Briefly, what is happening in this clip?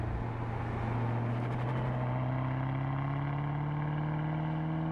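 A 2022 Camaro SS 1LE's LT1 V8, heard from inside the cabin under hard track driving.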